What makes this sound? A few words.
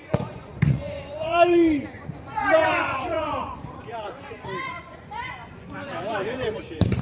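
football kick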